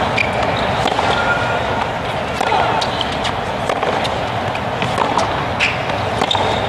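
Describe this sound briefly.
Tennis ball bounced on a hard court before a serve.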